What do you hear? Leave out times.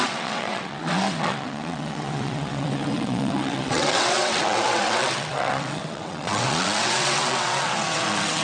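Rock bouncer race buggy's engine revving hard over and over.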